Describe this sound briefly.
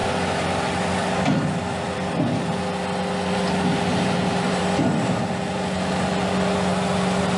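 Kubota 2.6-litre four-cylinder diesel engine of a Bobcat S205 skid steer running steadily at a high, even speed, with a few brief dips in pitch in the later part.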